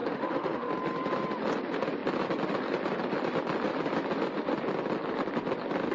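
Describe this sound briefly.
Fireworks going off in a dense, continuous barrage of rapid crackling and popping.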